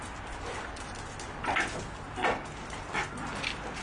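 Two short, sharp dog yaps about 0.7 s apart, a little under halfway through, with a couple of fainter ones after.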